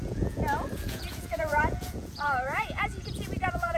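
Footsteps and a dog's paws crunching through dry fallen leaves as a person and a large dog walk briskly together, with high-pitched, wavering vocal sounds that rise and fall over them, strongest a little past the middle.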